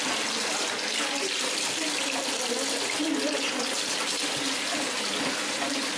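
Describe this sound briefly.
Kitchen tap running into a stainless steel sink while tomatoes, peppers and eggplants are rinsed by hand under the stream, water splashing off hands and vegetables.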